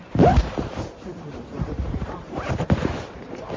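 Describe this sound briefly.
Fabric rubbing and scraping against a covered phone microphone in irregular loud rasping bursts.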